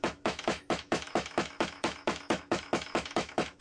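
A hammer pounding Delft clay (fine casting sand) into a casting block, packing it tight to take a mould. The strikes are quick and sharp at an even pace, about five a second.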